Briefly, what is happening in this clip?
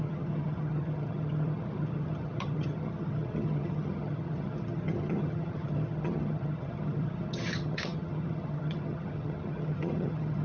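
Steady low hum of a rolled-ice-cream cold plate's refrigeration unit, with scattered light clicks and taps from an aluminium soda can being handled on the steel plate.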